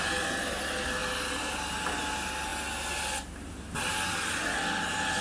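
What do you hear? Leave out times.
Carpet-cleaning extraction wand drawn across carpet.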